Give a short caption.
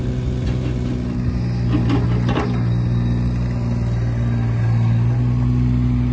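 Kubota KX018-4 mini excavator's small three-cylinder diesel engine running steadily under hydraulic load as the machine slews and tracks, its note shifting slightly a few times.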